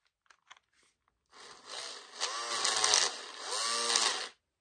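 Cordless drill's motor running on the trigger for about three seconds, its pitch rising and falling twice as it speeds up and slows. It sounds rough, like crap, because a broken piece is moving around inside the housing.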